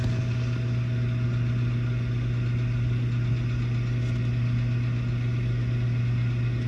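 A steady low mechanical hum with a fainter, higher steady tone above it, unchanging throughout.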